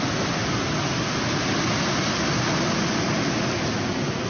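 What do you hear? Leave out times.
Steady rushing noise of the sea and wind, swelling gently now and then, with no engine or voices standing out.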